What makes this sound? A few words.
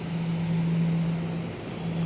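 rushing water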